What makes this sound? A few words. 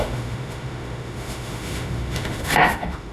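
kitchen knife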